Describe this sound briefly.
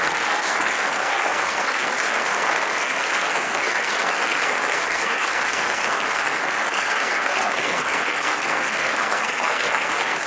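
Audience applauding, breaking out all at once and holding steady and dense.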